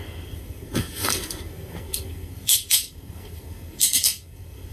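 Short sharp plastic clicks and taps from handling a small Zoom F1-LP recorder and its memory card: a couple of clicks about a second in, a pair near three seconds, and a quick cluster of three around four seconds.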